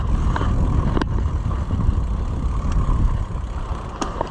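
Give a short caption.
Mountain bike ridden along a dirt trail: steady low rumble of tyres and wind on the camera microphone, with a few sharp clicks and rattles from the bike over bumps.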